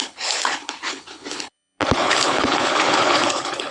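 Wood cooking fire burning under a pot: a steady hiss with two sharp pops about two seconds in. Before that there are only faint, sparse sounds, then a brief drop to silence.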